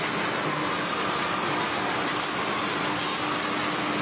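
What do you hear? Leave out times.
High-tensile steel slitting line running: a steady mechanical noise with a constant hum under it as steel strip feeds through the rotary slitting knives and winds onto the recoiler.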